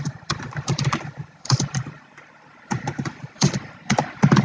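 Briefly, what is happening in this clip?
Typing on a computer keyboard.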